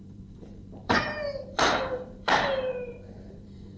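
Three sharp knocks, evenly spaced a little under a second apart, each leaving a brief ringing tone that dies away.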